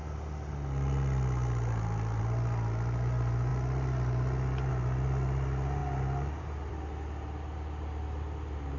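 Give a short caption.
New Holland 5630 tractor's diesel engine running steadily under load while pulling a 19-tine cultivator through the soil.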